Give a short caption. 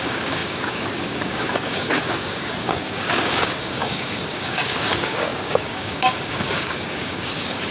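Wood cooking fire crackling: a steady hiss with scattered sharp pops.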